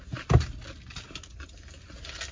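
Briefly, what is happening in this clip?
Close-up chewing and munching of a sushi roll, with bursts of fine crackle.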